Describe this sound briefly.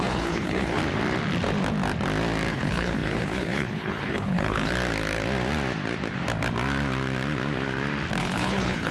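Racing ATV engines revving hard, their pitch rising and falling over and over as the quads accelerate and back off.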